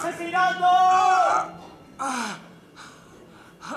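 A man moaning and gasping in pain from a stab wound. A long drawn-out moan that falls at its end comes in the first second and a half, a shorter falling groan follows about two seconds in, and then faint breaths.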